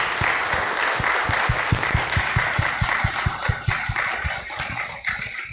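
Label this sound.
applause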